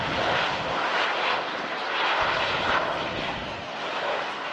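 Twin-engine jet noise from Blue Angels F/A-18 Hornets flying a slow, nose-high pass: a loud, steady rushing roar that swells and eases slightly.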